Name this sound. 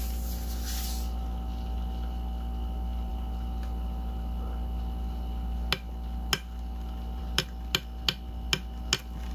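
spoon tapping ice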